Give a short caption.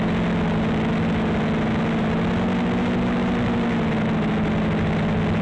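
Blade 350 QX3 quadcopter's brushless motors and propellers humming steadily as it hovers, heard loud and close from its own on-board camera.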